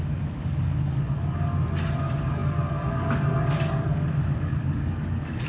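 Steady low rumble of city street traffic, with a faint squealing tone and a few sharp clicks and rattles between about one and a half and four seconds in.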